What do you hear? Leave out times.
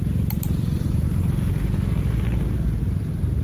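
Street traffic with a motorcycle engine passing close by.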